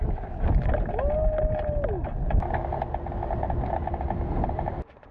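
Wind buffeting the microphone of a bicycle-mounted camera while riding, over a rumble of road noise. A short tone rises and falls about half a second in, and the noise drops sharply about four and a half seconds in.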